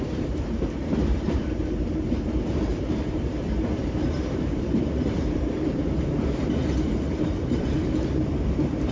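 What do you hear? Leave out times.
J.G. Brill-built trolley car rolling along the track, heard on board.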